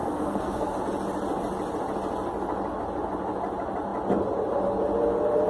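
Electrolux LF11 top-loading washing machine spinning its basket: steady motor, belt and drum running noise. About four seconds in there is a click, and then the sound grows a little louder with a thin whine rising slightly.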